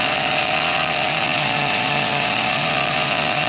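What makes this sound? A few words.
brush cutter engine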